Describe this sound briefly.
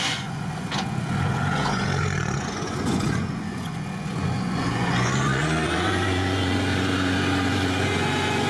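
Off-road vehicle engine heard from inside the cab, revving up and down repeatedly as it drives through deep swamp mud, with a few sharp knocks from the body.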